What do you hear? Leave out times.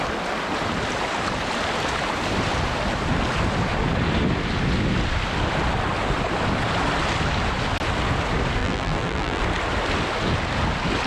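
River water rushing and churning around a kayak sitting in a standing wave, with wind buffeting the microphone. A loud, steady rush with no breaks.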